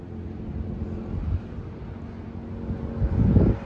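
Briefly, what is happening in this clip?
Go-kart engine running as the kart is driven.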